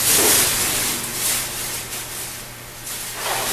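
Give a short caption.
Soft rustling of a hand rubbing a kitten's fur.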